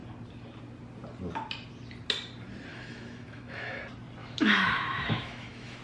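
A person's hard, breathy exhale just before four and a half seconds in, the loudest sound, with a sharp click about two seconds in and small mouth and table sounds while eating.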